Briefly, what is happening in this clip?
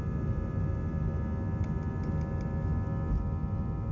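Airbus A320 jet engines heard from inside the cabin while taxiing: a steady whine of several tones over a heavy low rumble.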